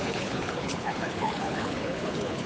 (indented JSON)
{
  "title": "barcelona, la rambla",
  "date": "2010-04-29 10:10:00",
  "description": "street life on the famous ramblas on a friday morning in spring - dense street traffic and shopping pedestrinas\ninternational city scapes - topographic field recording and social ambiences",
  "latitude": "41.38",
  "longitude": "2.17",
  "altitude": "23",
  "timezone": "Europe/Berlin"
}